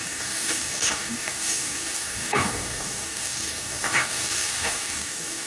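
Food sizzling in oil in a pan, with light scattered clicks from a utensil and one sharp click about two and a half seconds in.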